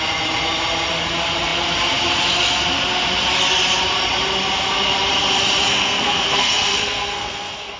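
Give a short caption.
Thameslink Class 700 electric multiple unit pulling away from the platform, its traction motors whining in several tones that slowly rise in pitch as it gathers speed.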